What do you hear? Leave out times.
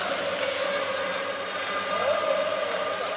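Ice hockey arena crowd chanting steadily, with a few sharp stick clacks from the faceoff and play on the ice.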